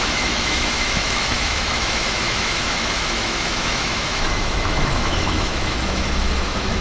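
Steady hiss of a prawn curry simmering in a clay pot over a wood fire, with a thin, steady high whine. Near the end a louder swell as a ladle goes into the curry.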